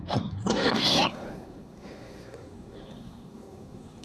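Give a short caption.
A dog digging in loose woodland soil.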